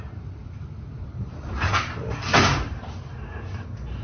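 A sliding glass door moving in its track: two short swishing scrapes, about two seconds in and again half a second later, over a steady low hum.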